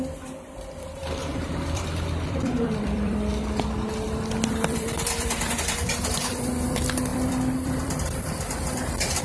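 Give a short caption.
City bus drivetrain heard from inside the passenger cabin: a steady whining hum over a low rumble.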